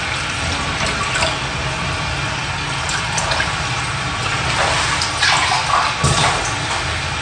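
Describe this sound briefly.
Cold water being poured into a stainless steel pressure cooker around sealed glass jars, a steady running and splashing of water, with a few light knocks.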